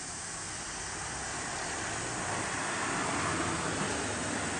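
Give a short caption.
Seibu 40000-series electric commuter train approaching.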